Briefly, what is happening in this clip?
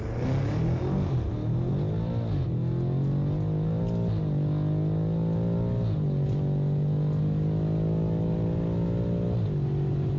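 Stage 3 tuned BMW F90 M5's twin-turbo 4.4-litre V8 at full throttle from a rolling start.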